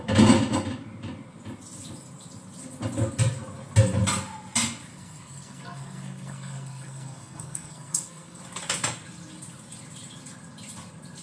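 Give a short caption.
Washing up at a kitchen sink.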